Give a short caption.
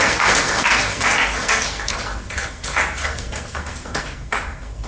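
Audience applauding.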